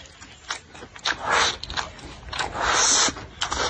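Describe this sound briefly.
Close-miked eating sounds of a man chewing a mouthful of rice and cured pork: wet smacks and small clicks at an uneven pace.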